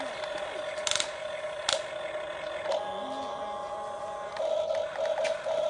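Huina radio-controlled toy excavator working: a steady whine from its small electric motors and gearboxes as the boom and bucket move. There are two sharp clicks, about a half and one and a half seconds in, and near the end the whine turns pulsing.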